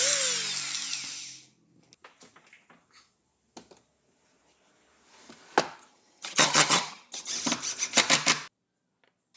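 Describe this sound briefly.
Power drills working in several runs.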